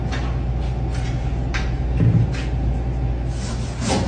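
A steady low hum with a few faint knocks, and a dull thump about two seconds in.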